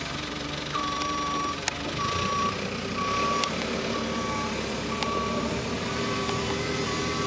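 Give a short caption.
A JCB 535-140 telehandler's diesel engine running under way.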